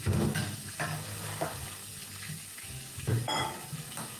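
Stainless steel pasta pot and strainer insert knocking and clanking on the stove, a few sharp metal knocks with the loudest, a ringing clink, about three and a half seconds in. Under it runs the steady sizzle of frying.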